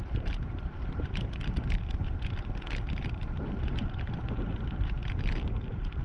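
Strong wind buffeting the microphone while a bicycle rides along an asphalt road, a steady low rumble of wind and tyre noise. Irregular light clicks and rattles from the bike run through it.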